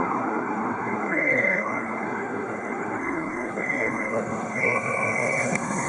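DR class 52 steam locomotive approaching at low speed: a steady rushing hiss of steam and running gear, broken by several short high-pitched squeals, and a sharp click near the end.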